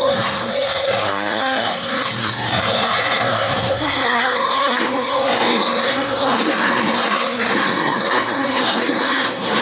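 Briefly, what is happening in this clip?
Blade 450X electric RC helicopter flying aerobatics: its motor and rotor sound rise and fall in pitch as the head is loaded and unloaded, over a high thin whine.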